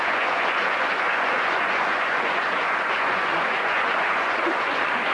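Theatre audience applauding in a steady, even round.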